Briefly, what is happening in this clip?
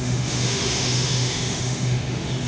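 Sydney Trains Waratah electric train starting to pull away from the platform, with a steady low electric hum.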